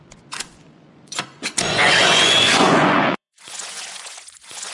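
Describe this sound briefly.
A run of light clicks and taps.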